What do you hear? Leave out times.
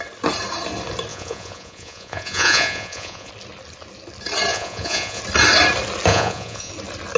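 A metal ladle stirring minced beef keema in an aluminium pot: faint, irregular scrapes against the pot as the keema is stir-fried to dry off its liquid.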